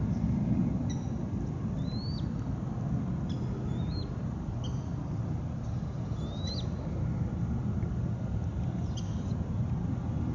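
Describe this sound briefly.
Water rail chick peeping.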